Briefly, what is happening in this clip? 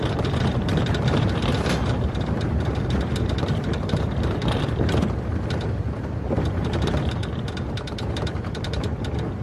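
A vehicle driving along a dirt gravel road, heard from its roof: a steady low rumble of engine and tyres, with a few sharp knocks and rattles from bumps in the road.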